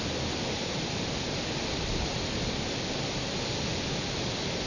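A steady, even rushing hiss with no pitch or rhythm.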